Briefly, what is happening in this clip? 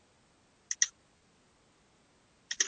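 Computer mouse clicking against near silence.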